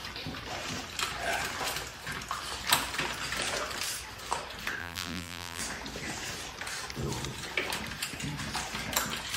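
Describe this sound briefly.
Puppies moving about and scuffling on a concrete floor: faint scattered clicks and shuffles, with a few short puppy noises.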